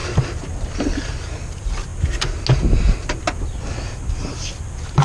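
Scattered light clicks and knocks, about half a dozen, from hands handling and seating a cast aluminum intake manifold and the hoses and wiring around it, over a low steady rumble.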